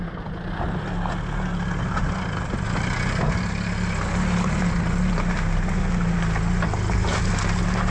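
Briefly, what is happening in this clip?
Fiat Panda 4x4 engine running steadily under load on a rough off-road track, with scattered knocks and clatter from the stony ground and running gear.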